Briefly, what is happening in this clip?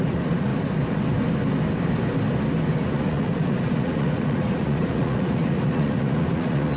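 Silverline Comet island range hood's extractor fan running with a steady airy rush and faint hum.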